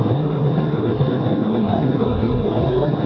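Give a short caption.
Steady drone of a Van's RV light aircraft's piston engine and propeller heard from inside the canopy in cruise flight.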